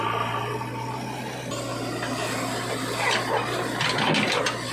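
A backhoe loader's diesel engine runs steadily while a bucketful of soil is tipped into a tractor trolley, with the clods thudding and clattering onto the load about three to four and a half seconds in.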